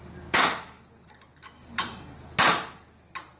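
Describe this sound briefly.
Steel hammer blows, metal on metal, on the pivot pin of a grapple bucket's hydraulic cylinder.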